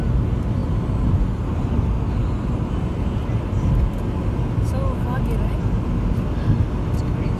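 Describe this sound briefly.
Steady low rumble of a car driving at highway speed, heard from inside the cabin: tyre and engine noise.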